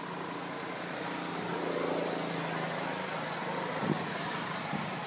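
A motor hums steadily, swelling a little about two seconds in, over a steady outdoor hiss.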